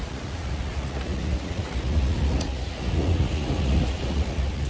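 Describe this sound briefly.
Thunder rumbling over steady rain.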